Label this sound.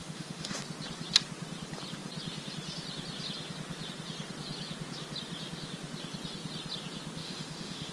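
fish splashing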